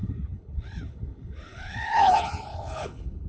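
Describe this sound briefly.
Small FPV quadcopter's brushless motors (HGLRC Aeolus 1603 2800KV) whining, the pitch swooping up and down as the throttle changes.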